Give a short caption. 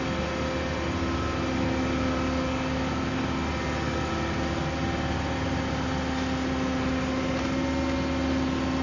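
Hydraulic excavator's diesel engine running steadily while its demolition grapple tears at a building.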